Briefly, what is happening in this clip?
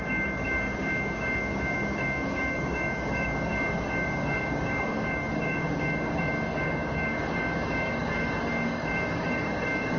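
Freight train rolling past, its tank cars' wheels clicking rhythmically over the rail joints.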